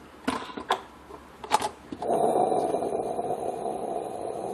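Electric rice cooker being opened: a few sharp clicks as the lid release is pressed and the lid unlatches, then a steady rushing noise for the last few seconds with the lid up.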